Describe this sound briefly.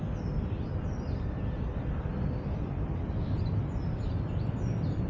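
Birds chirping in many short, high calls over a steady low rumble of background noise.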